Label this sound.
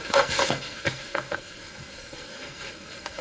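fabric handling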